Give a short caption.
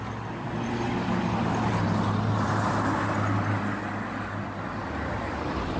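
A car driving past on the road.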